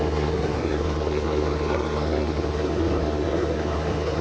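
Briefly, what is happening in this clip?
Ursus tractor's diesel engine running steadily under way, heard from the driver's seat in the cab.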